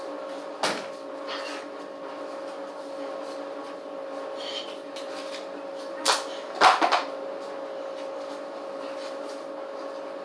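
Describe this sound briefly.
Scuffling from a play fight on a concrete floor, with a few sharp knocks.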